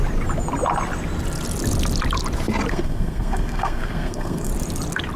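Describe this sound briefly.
Canoe paddle strokes in calm lake water: the blade dipping.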